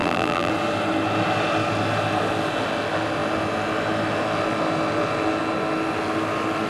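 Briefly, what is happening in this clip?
Large battery-electric radio-controlled AH-64D Apache scale model helicopter with its motor and rotors running, a steady whine over rotor noise.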